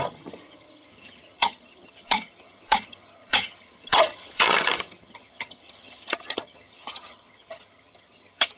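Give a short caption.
Machete blade chopping into and splitting an upright green bamboo pole: sharp knocks at irregular intervals, with several longer, louder strokes.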